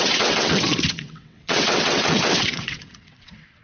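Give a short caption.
Rapid-fire gunshots in three strings.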